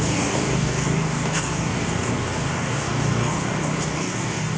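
An engine running steadily with a low hum, with a faint click about a second in.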